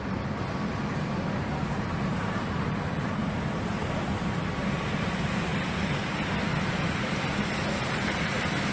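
Steady city traffic noise: an even hiss with a low rumble underneath.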